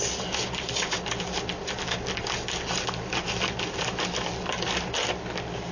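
Paper mailing envelope being torn open and its contents handled: a dense run of small paper crackles and tears, with a louder crackle near the end. A steady low electrical hum lies underneath.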